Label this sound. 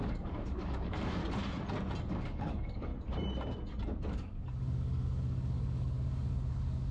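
truck engine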